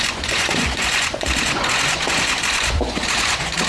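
Many press cameras' shutters clicking rapidly and continuously, overlapping one another, with a few dull low thuds underneath.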